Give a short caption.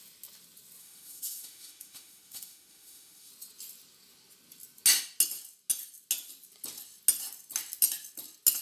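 Metal spoon scraping and clinking against a non-stick kadai as chana dal, urad dal and rice are stirred while roasting.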